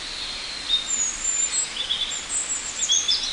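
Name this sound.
bird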